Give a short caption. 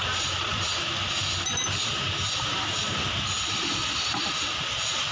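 Tools and a cast-iron tractor front-axle gear case cover being handled on a concrete floor.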